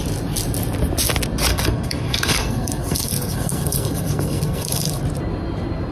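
Small kitchen handling noises: scattered light clicks and crinkling rustles, with one sharp click or tap about two seconds in.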